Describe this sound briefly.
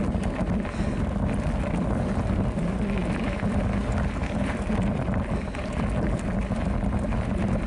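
Wind rushing over the microphone as a Specialized Rockhopper Comp mountain bike rolls down a loose gravel track, tyres crunching over stones with scattered clicks and rattles from the bike.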